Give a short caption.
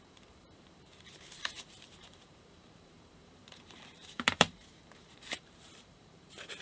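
Scissors snipping and paper handling as a printed paper playing-card tuck-case template is cut and folded around a deck: sharp snips and clicks over light crinkling and rustling.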